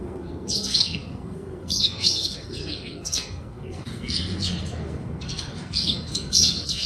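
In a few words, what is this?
bird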